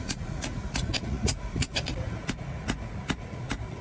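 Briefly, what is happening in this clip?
Hammer blows on hot iron laid on a steel block anvil, a blacksmith forging a digging tool.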